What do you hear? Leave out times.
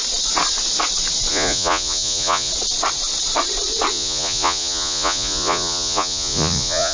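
Close-up mukbang eating of chili-oil-soaked enoki mushrooms.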